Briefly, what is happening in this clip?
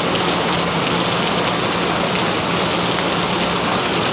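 Steady, even rainfall pattering on a surface, with a faint steady low tone running underneath.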